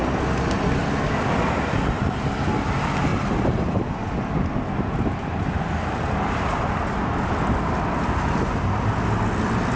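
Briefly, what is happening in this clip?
City street traffic heard from a moving open pedicab: cars and taxis running close by, with a steady rush of road noise.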